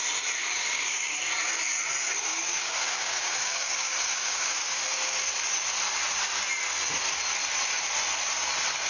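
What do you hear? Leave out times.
Electric angle grinder running continuously as its disc cuts into the metal motor-and-pump unit of a Kärcher pressure washer. Its pitch dips and recovers several times as the disc is pressed into the cut.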